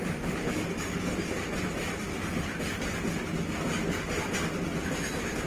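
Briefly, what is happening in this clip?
BCNHL covered freight wagons rolling past close by: a loud, steady rumble of steel wheels on the rails with a continuous clatter over the rail joints.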